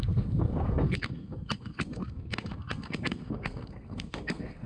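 Rapid volley of shotgun shots from several hunters firing together, about a dozen sharp reports in quick succession starting about a second in and lasting roughly three and a half seconds.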